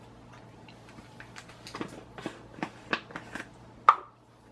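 Light clicks and taps of plastic measuring spoons and a spice container being handled, with one sharper click a second before the end.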